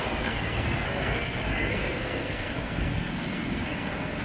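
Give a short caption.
Street traffic noise: engines of passing cars and motorcycles running steadily, with gusts of wind buffeting the microphone.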